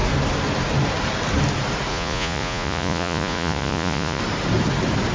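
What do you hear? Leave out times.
A thunderclap over steady rain.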